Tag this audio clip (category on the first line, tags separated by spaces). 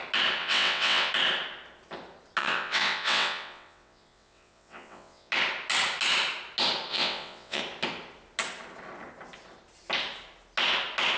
Soundscapes > Urban
hammer martello pietre rocks